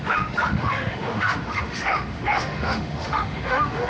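Dogs barking repeatedly, with crowd chatter behind.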